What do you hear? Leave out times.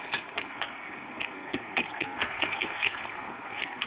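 Small rubber rain boots stepping and stomping in a shallow puddle on asphalt.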